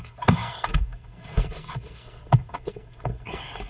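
Hard plastic clicks, knocks and rattles as the connector is worked free of a BMW F30 overhead dome light unit. The clicks come irregularly, about half a second to a second apart, with a short rustle near the end.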